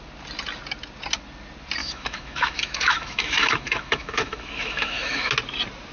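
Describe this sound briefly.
Plastic wiring-harness plugs clicking and rattling as they are handled and pushed into the connectors behind the dash.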